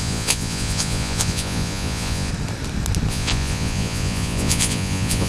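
Wood fire burning in a fire pit, crackling, with one sharp pop a little under half a second in and scattered smaller snaps after it, over a low steady rumble.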